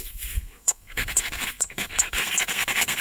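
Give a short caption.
Wooden pencil writing on lined paper, close-miked: runs of short scratchy strokes with brief pauses between words, along with soft breath sounds near the microphone.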